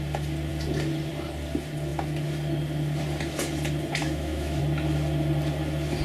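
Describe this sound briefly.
Steady low electrical hum of room tone, with a few faint scattered clicks.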